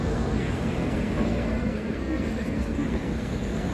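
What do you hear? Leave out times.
Steady road traffic noise from passing cars, with wind buffeting the phone's microphone.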